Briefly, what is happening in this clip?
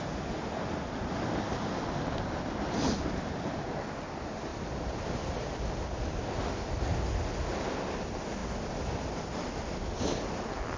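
Sea surf breaking and churning against rocks, with wind buffeting the microphone in a deep rumble.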